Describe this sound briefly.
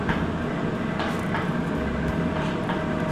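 Steady hum of kitchen machinery with a constant whine, and a handful of short scraping strokes as a paring knife shaves pieces off a carrot.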